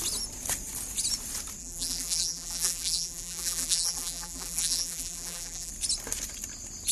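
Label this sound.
nestling bird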